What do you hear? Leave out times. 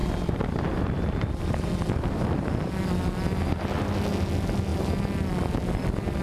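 DJI Phantom 2 quadcopter's electric motors and propellers humming steadily close to the microphone. Several times the pitch wavers up and down as the motor speeds change, with wind buffeting the microphone.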